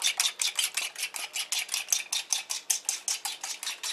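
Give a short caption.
A metal fork beating eggs in a glazed ceramic bowl.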